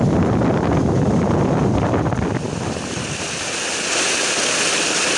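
Wind buffeting the microphone. About two and a half seconds in it gives way to the steady hiss of water cascading over rocks.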